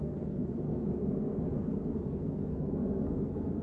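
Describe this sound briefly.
A distant engine droning with a steady chord of low tones over a rumble, slowly fading away.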